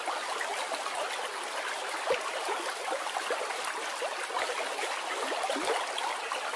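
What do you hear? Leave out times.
Mountain stream rushing over rock ledges in whitewater rapids: a steady rush of water with many small splashes, and no deep rumble.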